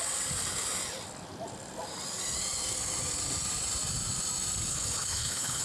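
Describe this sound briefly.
Radio-controlled Bruder CAT mini wheel loader's electric drive motor and gearbox whining steadily as it drives over gravel.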